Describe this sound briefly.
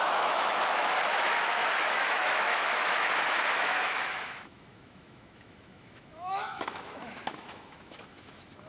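Two tennis rallies on a grass court: a series of sharp racket-on-ball strikes, many with a short grunt from the hitting player.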